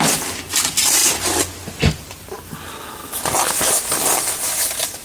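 Hands handling and pressing fabric and paper onto a junk-journal page: soft rustling and crinkling in several short bursts, with a dull bump just after one and a half seconds in.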